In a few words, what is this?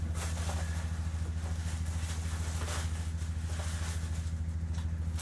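bubble wrap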